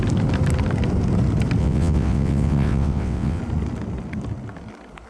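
Motorcycle wind and road rumble fading away steadily as the bike slows to a stop in heavy rain, with raindrops ticking sharply on the microphone throughout.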